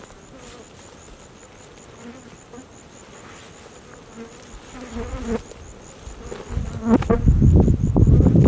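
Flies buzzing faintly close by, then, from about three-quarters of the way in, louder rustling and crackling of dry scrub with a sharp snap or two as a person pushes through the brush on foot.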